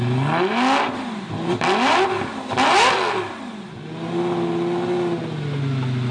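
Lamborghini Gallardo's 5.0-litre V10 revved three times in quick succession from idle, each rev rising and falling in pitch. It then holds a slightly raised idle for a moment before settling back to a steady idle.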